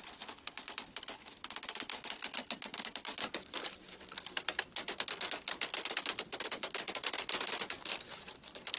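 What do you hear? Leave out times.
Dry split-bamboo slats clattering and clicking against one another in rapid bursts as they are laid and woven into a bamboo mat floor.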